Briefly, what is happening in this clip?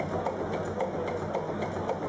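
Old multi-cylinder marine diesel engine idling steadily, with an even, rapid beat of knocks.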